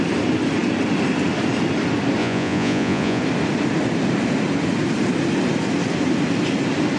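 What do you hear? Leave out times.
Freight train of tank wagons rolling past at steady speed: a continuous, even noise of wagon wheels on the rails.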